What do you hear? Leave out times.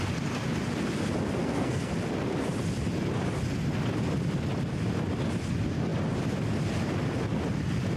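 Wind buffeting the microphone over rushing water.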